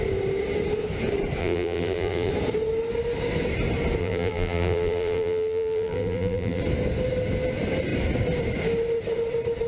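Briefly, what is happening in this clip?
Electric go-kart motor whining from on board the kart, its pitch rising and falling as the kart speeds up and slows through the corners, over steady tyre and wind noise.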